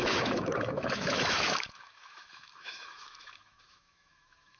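A person jumping into a swimming pool: a splash and loud rushing, churning water for about two and a half seconds, cutting off sharply, then quieter sloshing of the pool water.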